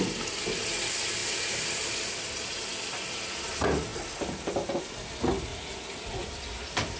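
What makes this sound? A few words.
hiss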